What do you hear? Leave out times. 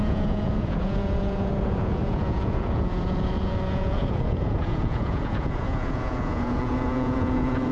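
Racing kart engine running at high revs, heard from onboard with a rush of wind and road noise; its pitch holds, dips.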